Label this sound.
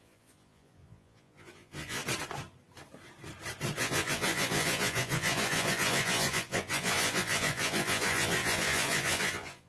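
hand saw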